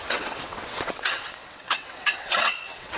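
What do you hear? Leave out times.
Camping gear being handled.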